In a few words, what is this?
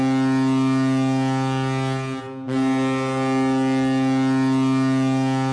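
goal horn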